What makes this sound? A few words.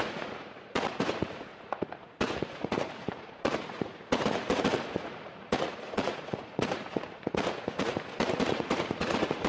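fireworks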